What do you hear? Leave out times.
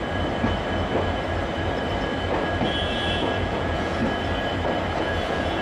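Passenger coaches of an express train rolling past, wheels knocking over the rail joints again and again under a steady rumble, with a thin steady high whine over it.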